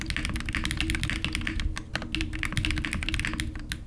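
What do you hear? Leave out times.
Fast, continuous typing on a Zoom65 mechanical keyboard built with no internal foam, using lubed Durock POM linear switches and GMK doubleshot ABS keycaps. The keystrokes come as a dense stream of clicks, pausing briefly a few times.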